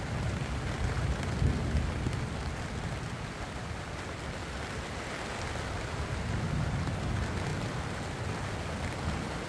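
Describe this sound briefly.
Steady rain falling on broad banana leaves, with low thunder rumbling.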